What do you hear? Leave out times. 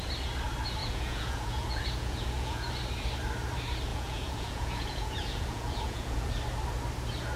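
Wild birds calling in a wetland.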